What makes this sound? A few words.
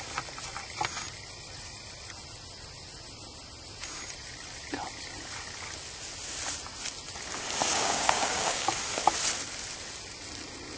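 cricket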